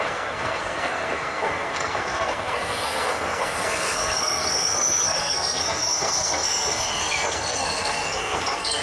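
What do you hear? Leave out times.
Passenger coaches of the Mewar Superfast Express rolling past at speed, their wheels rumbling and clattering on the rails with a steady high whine of wheel on rail.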